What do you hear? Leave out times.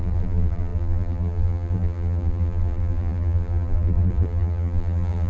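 Cabin sound of a 1979 Mercedes-Benz 300SD under way: its 3.0-litre turbo-diesel inline-five and the road noise make a steady low rumble.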